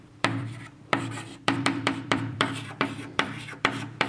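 Chalk writing on a blackboard: a quick, uneven run of sharp taps and short scratches, about two or three strokes a second.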